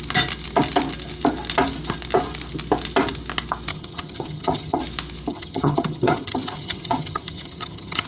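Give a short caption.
Chopped garlic sizzling and crackling in hot cooking oil in a nonstick frying pan: a steady hiss with many sharp pops.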